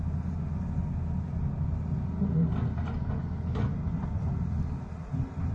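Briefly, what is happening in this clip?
Tata Hitachi 220 excavator's diesel engine running steadily as the machine digs, with occasional sharp knocks as the bucket strikes rock and soil.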